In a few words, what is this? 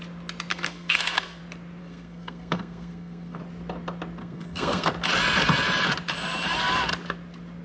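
power tool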